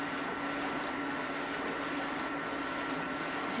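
Airwren LED UV flatbed printer running as it prints: a steady whir from the print carriage shuttling back and forth over the bed, with a faint high whine and a soft swish repeating about every two-thirds of a second.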